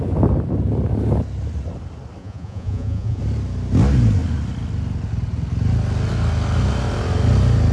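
Motorcycle engine running on the move. Its pitch dips and climbs again a few times as the throttle changes, and it eases off briefly about one and a half seconds in.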